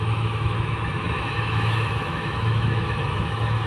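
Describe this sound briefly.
New Holland 1545 combine harvester running steadily as it harvests rice: a low diesel engine drone with the rumble of its threshing machinery, swelling slightly a few times.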